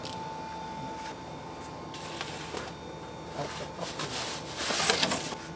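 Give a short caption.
Baking-kitchen handling sounds over a steady thin whine.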